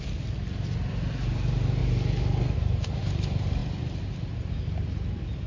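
A steady low rumble that swells and grows louder between about one and a half and three seconds in, then settles back.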